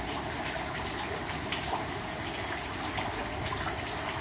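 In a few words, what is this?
rain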